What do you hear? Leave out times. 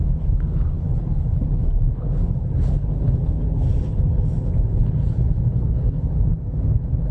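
Car driving along a street, heard from inside the cabin: a steady, loud low rumble of road and engine noise.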